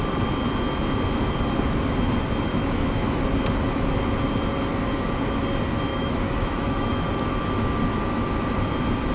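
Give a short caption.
Running sound heard inside a JR East 701 series electric train cruising at a steady speed: an even rumble of wheels on rail under a steady hum of several fixed tones that neither rise nor fall.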